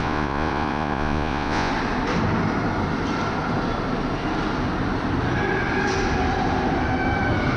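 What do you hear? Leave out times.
Steady, echoing ice-rink din during a youth hockey game: a constant rumble with wavering calls over it.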